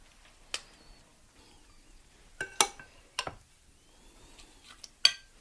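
Metal serving spoon and spatula clinking against glass baking dishes and ceramic plates while food is served out: about five separate clinks, two of them ringing briefly.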